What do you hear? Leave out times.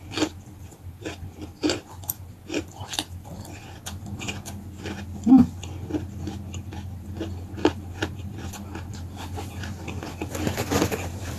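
Close-up chewing of raw bitter gourd (ampalaya) with instant noodles.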